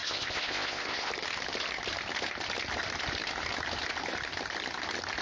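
A large crowd applauding, starting abruptly just after the start and keeping up a steady, dense clapping.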